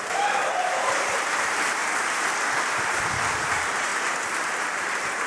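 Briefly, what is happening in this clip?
Audience applause.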